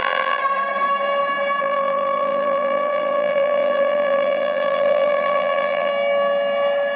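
Air-raid warning siren sounded through the street loudspeakers of a public alert system. Its tone rises in pitch at the start and settles into a steady, held note about half a second in.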